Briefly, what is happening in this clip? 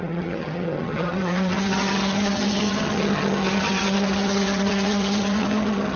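DTM race cars' 4.0-litre V8 engines accelerating past.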